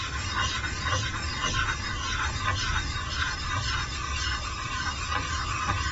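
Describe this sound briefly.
Metal vise jaw being rubbed back and forth by hand on an abrasive to flatten it: continuous gritty scraping.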